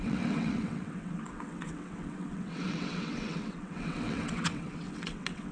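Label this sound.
flashlight handling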